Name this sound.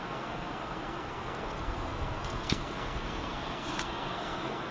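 background noise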